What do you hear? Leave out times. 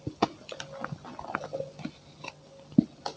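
Close-miked eating of matcha-powdered ice: a metal spoon scrapes and scoops in the container.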